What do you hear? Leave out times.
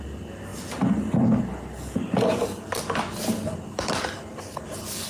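Hard plastic and rubber dog toys being moved by hand on a tile floor.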